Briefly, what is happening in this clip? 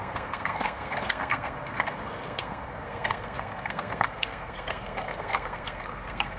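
Border collie–rottweiler cross eating from a stainless steel bowl: wet chewing and gulping with irregular clicks and knocks of its mouth against the metal bowl.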